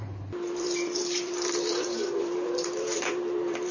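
Soaking water and soaked moong dal poured from a plastic bowl through a stainless steel mesh strainer into a steel bowl, splashing as the dal is drained. A steady hum runs underneath.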